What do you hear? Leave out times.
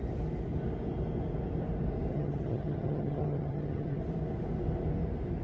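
Bangkok MRT Blue Line metro train heard from inside the carriage while running.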